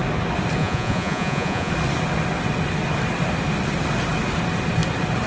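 Steady hum and whir of printing machinery running, with a faint high whine held throughout. A single sharp click near the end.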